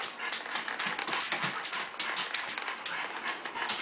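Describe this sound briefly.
A dog's claws clicking and scrabbling rapidly on a hard kitchen floor as it spins and lunges after a light reflection, with some whimpering.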